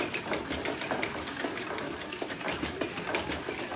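Hand-lever water pump being worked, its handle and mechanism clicking and clanking rapidly, with water splashing into a plastic jerry can.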